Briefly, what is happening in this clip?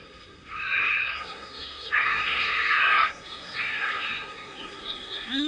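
Woodland wildlife sounds.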